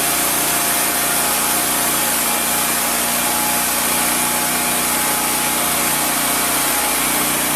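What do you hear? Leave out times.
Portable band sawmill cutting through an oak trunk: the mill's engine running steadily under load while the band blade saws along the length of the log.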